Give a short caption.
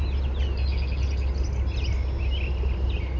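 Small birds chirping in many short, quick calls over a steady low rumble.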